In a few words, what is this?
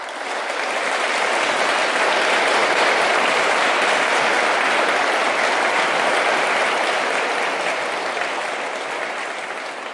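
applause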